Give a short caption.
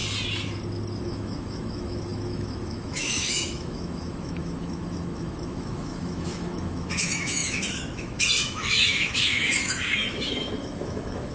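Harsh animal squawks in about a dozen short bursts, some in quick runs, over a thin steady high insect drone.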